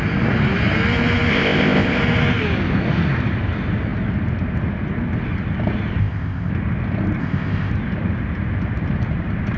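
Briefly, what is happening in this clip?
Many motorcycle engines idling together in a packed crowd of bikes, a steady low rumble.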